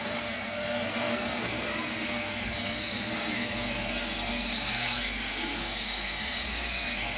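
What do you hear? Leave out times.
Small electric screw oil press running steadily under load, its screw forcing oilseed through the heated barrel as press cake comes out of the nozzle; a continuous mechanical hum and rubbing noise.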